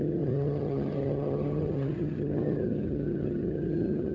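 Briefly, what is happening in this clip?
Kawasaki Ninja 250 FI's parallel-twin engine running as the bike is ridden, the revs rising and falling repeatedly.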